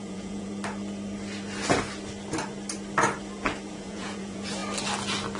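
Tailor's shears handled on a sewing machine table: several light knocks and clicks as they are set down and moved, then cloth rustling as fabric is lifted. A steady low hum sits underneath.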